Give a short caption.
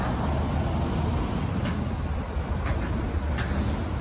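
Buses and road traffic passing on a city street: a steady rumble of engines and tyres.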